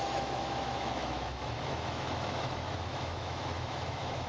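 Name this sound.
diesel train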